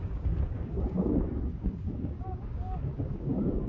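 Wind buffeting the microphone with a heavy, steady low rumble, over faint distant voices calling out on the field.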